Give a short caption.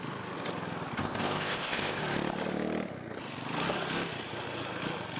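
Off-road motorcycle engine running and being revved on a dirt track.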